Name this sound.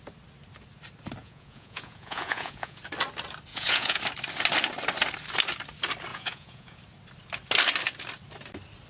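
bamboo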